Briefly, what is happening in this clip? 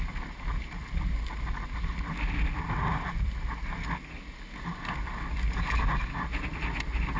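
Bicycle trailer rolling over pavement, heard from inside it: a steady low rumble of wheels and rattling frame with wind on the microphone, broken by a few sharp jolts.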